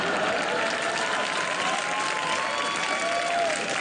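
Audience applauding and cheering, a steady spread of clapping with some voices calling out through it.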